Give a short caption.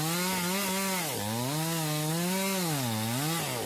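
Small two-stroke chainsaw cutting into a tree trunk, its engine speed wavering up and down as the chain bites into the wood.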